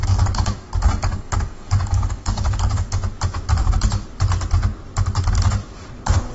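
Typing on a computer keyboard: a quick run of key clicks, then one louder keystroke near the end, the Enter key that runs the command.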